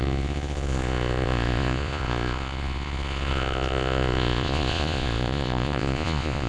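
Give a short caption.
Royal Enfield Himalayan's single-cylinder engine running steadily at low revs.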